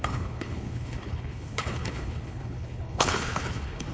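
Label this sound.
impacts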